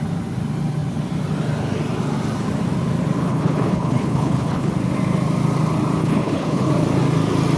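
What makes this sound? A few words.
engine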